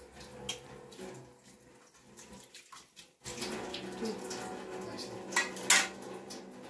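Kitchen tap running into a sink while a metal plate is washed under it; the water gets louder about halfway through. Two sharp metal clanks of the plate come near the end.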